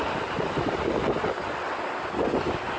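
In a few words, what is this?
wind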